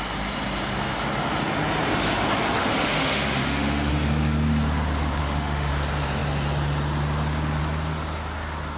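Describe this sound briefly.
Traffic passing on a wet road: steady tyre hiss and spray, swelling as vehicles go by one after another.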